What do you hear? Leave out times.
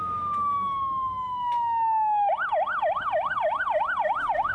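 Fire engine sirens.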